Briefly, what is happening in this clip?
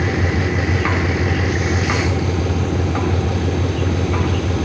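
Diesel train engine running steadily close by.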